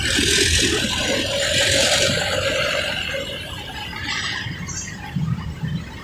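Road traffic noise with a drawn-out squeal about a second in, lasting a second or two.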